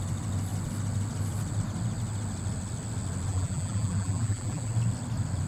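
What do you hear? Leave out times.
Small electric ornithopter flying overhead, its brushless motor and flapping gearbox giving a faint steady whine over a low rumble.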